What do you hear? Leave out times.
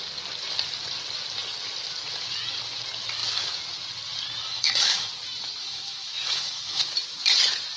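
Chicken frying in a metal pan with a faint sizzle.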